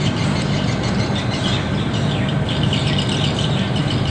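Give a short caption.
Small birds chirping repeatedly in the trees, over a steady low hum of outdoor background noise.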